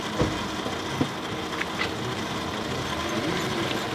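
A car engine idling steadily, with a few light clicks over it.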